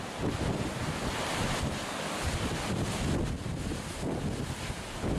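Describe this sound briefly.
Wind buffeting the microphone over the wash of waves breaking on a rocky shore.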